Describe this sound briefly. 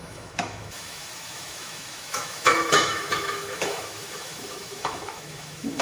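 Wooden spatula stirring and scraping soft, steamed grated bottle gourd around a nonstick frying pan.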